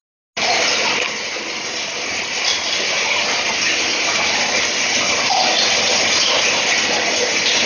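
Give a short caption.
Steady rush and bubbling of water circulating through a marine aquarium sump, with its protein skimmer and pump running.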